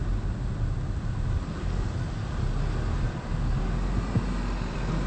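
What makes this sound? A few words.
traffic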